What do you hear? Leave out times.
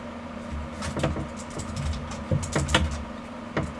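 Computer keyboard typing: faint, irregular key clicks while a chart title is retyped.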